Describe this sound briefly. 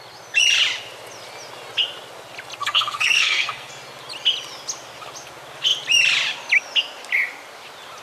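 Birds calling.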